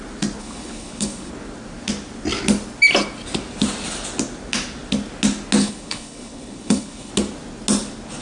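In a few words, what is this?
tapping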